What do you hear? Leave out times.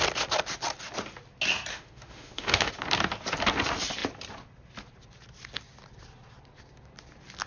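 Paper rustling and tearing as a bid envelope is opened and its pages handled, with scattered clicks and taps.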